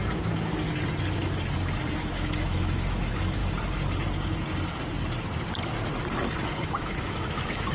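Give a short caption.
Steady rush of running water, with a few brief knocks.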